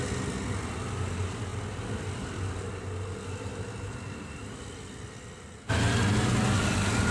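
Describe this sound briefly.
Several motorcycle engines running at low speed, rising and falling as the bikes weave slowly through a tight cone course.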